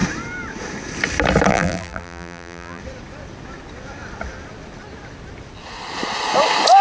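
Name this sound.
wakeboard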